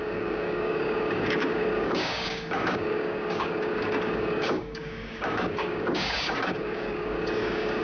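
Factory machinery: industrial robot arms working, a steady mechanical whirr with repeated short clunks and clicks. The whirr breaks off and restarts every couple of seconds, with brief bursts of hiss.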